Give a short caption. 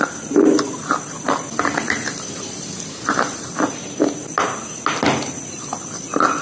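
Close-miked ASMR eating.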